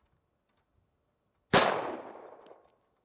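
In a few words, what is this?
pistol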